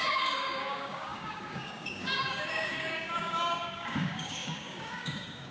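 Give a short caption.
Floorball match sounds in a large sports hall: players' voices calling out, echoing, over repeated sharp clacks of sticks on the plastic ball.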